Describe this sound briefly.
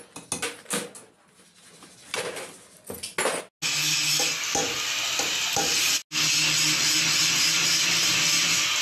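Light clicks and taps of hand work on a cast-iron sewing machine.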